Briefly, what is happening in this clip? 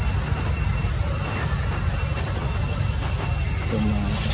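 Insects in the forest keeping up one steady, thin, high-pitched trill over a low steady rumble.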